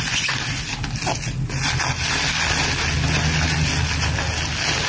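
Bubble-wrap packaging crinkling and rustling in irregular crackles as hands handle it, over a steady low hum.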